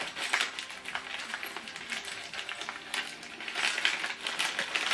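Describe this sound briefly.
Clear plastic bag of furniture hardware crinkling as it is torn open and handled, with small metal screws and fittings clinking inside. The crackle and clinks go on without a break.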